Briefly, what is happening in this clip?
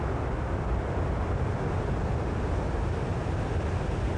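Steady wind buffeting the microphone, a low flickering rumble, over the continuous wash of large breaking ocean surf.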